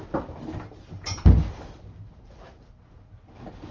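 Cardboard box and packing being handled and rummaged through, with scattered rustles and clicks and one heavy thump about one and a half seconds in.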